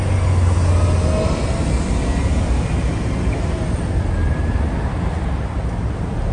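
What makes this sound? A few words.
traffic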